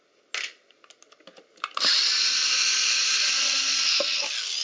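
Small clicks and handling knocks, then an electric screwdriver runs steadily for about three seconds, backing out a screw.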